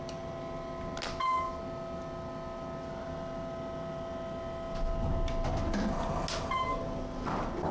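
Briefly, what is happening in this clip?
Steady hum of several level tones from an Otis hydraulic elevator, heard inside the cab.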